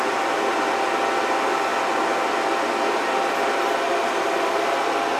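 Steady fan hum of a power inverter running under the roughly 900 W load of a toaster, with a faint steady whine on top.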